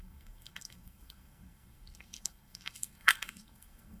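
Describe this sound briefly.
Pen drawing on a clear sheet close to the microphone: soft, scratchy strokes at irregular intervals, with one sharper click late on.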